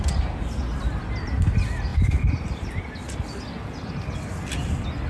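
Outdoor ambience: low, irregular rumbling thumps, loudest about two seconds in, with faint bird chirps above them.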